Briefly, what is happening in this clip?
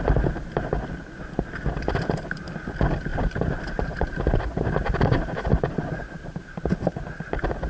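Mountain bike ridden fast over rough forest singletrack: dense, irregular rattling and knocking as the bike bounces over roots and bumps, with a low rumble and a steady high whine underneath.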